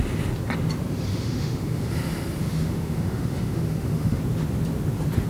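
Steady low rumble of background room noise, with no speech.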